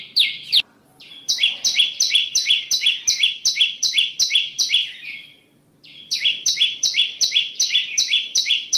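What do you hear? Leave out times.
Common tailorbird singing.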